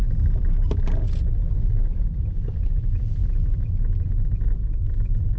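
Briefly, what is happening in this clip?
Road noise inside a moving car's cabin: a steady low rumble of tyres and engine, with a few faint clicks.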